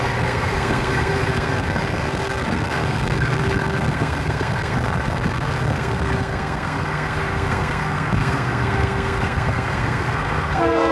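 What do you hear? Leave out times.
Florida East Coast diesel freight locomotives running at speed with a steady low rumble, heard from a car pacing alongside.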